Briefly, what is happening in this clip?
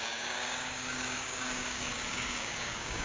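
Electric angle grinder cutting through a steel T-iron roof girder.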